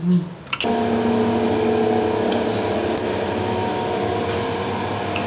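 Steady mechanical hum with several held tones, starting abruptly about half a second in, with a single faint click midway. Before it, a wavering hummed tone fades out.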